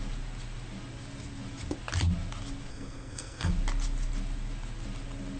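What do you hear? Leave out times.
Topps baseball cards being flipped through by hand, faint, with three sharp card snaps or taps.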